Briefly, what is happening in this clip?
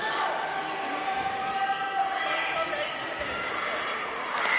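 A badminton doubles rally in a large hall: rackets striking the shuttlecock and shoes squeaking on the court floor, with voices echoing around the hall throughout.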